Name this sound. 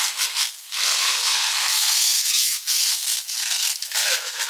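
rubbing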